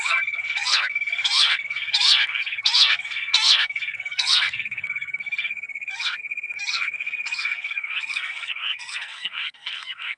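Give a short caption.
Bush quail calls played through a hidden loudspeaker as a hunting lure.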